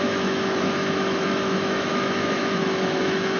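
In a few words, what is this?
boat engine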